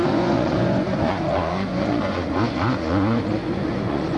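Motocross motorcycle engines revving, their pitch rising and falling as the riders work the throttle around the track.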